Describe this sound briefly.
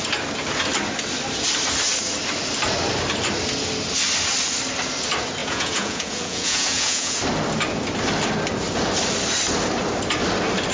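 Vertical form-fill-seal bagging machine running: a loud, steady mechanical noise with hissing that swells and fades.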